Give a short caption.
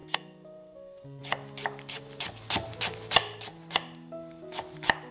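Chef's knife cutting kohlrabi on a wooden chopping board.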